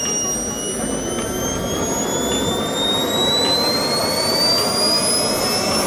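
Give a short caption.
Model jet turbine engine whining as it spools up.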